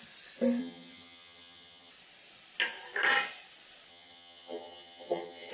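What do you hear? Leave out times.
Corn kernels sizzling in a hot metal pot.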